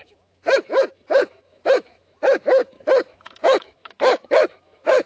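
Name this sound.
dog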